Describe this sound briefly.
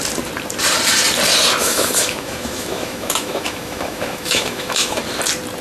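A person eating rice and curry by hand, close to the microphone: chewing and lip smacks heard as faint, short, irregular clicks.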